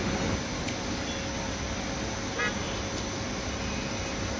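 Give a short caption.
Busy city street traffic: a steady rumble of engines and tyres.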